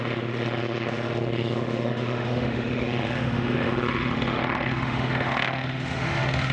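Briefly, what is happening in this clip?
North American B-25 Mitchell's two Wright R-2600 radial engines running at taxiing power.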